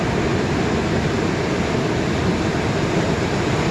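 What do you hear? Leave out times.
Ocean surf on an incoming tide: waves breaking and whitewater washing up the beach, a steady rushing noise without pause.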